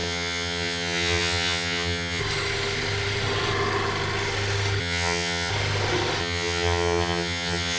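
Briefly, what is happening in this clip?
Wood lathe running with a steady low hum and a constant whine while a skew chisel cuts the spinning wooden spindle, giving an even shaving hiss.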